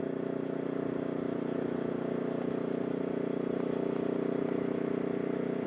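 Motorcycle engine running steadily at cruising speed, with wind and road noise over it.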